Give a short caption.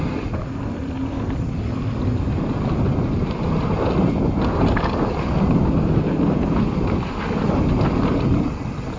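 Mountain bike riding fast down a dry dirt trail.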